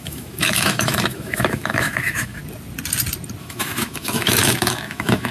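Small hard-plastic toy motorcycle helmets, Biker Mice from Mars figure accessories, clicking and clacking as they are set down one after another on a tile surface: scattered sharp clicks, with a quick cluster near the end.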